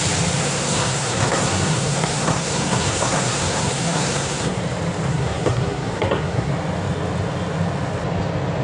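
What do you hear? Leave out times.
Chopped onions and tomatoes sizzling in oil in a frying pan.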